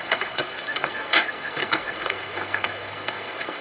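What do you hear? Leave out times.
Small screws and plastic parts being handled and fitted, giving scattered light clicks and ticks.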